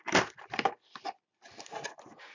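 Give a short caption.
A small trading-card box being torn open by hand and the card pack inside unwrapped, in a run of irregular crinkling and ripping.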